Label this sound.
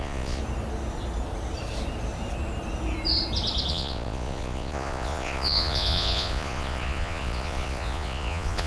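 wild turkey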